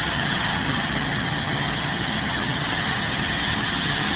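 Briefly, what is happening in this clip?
Sikorsky S-92 helicopter's twin turboshaft engines running steadily on the ground: a steady whine over a broad rushing noise.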